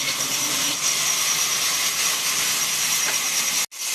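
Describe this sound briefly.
Large vertical band saw cutting lengthwise through a fresh green log: a steady high-pitched whine with the hiss of the blade in the wet wood.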